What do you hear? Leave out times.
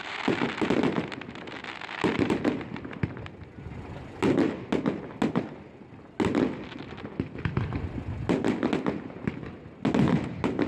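Aerial firework shells launching and bursting in a continuous barrage: sharp bangs one after another, with crackling.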